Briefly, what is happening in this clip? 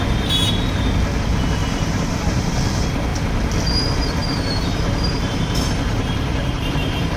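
A 0.5 hp single-piston air compressor, belt-driven by a single-phase Crompton electric motor, running steadily as it pumps up its 40-litre tank.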